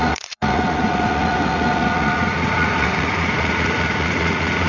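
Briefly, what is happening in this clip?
Cabin noise of a Helijet twin-turbine helicopter in flight.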